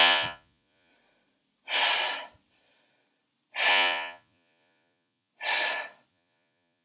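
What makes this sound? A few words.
breathing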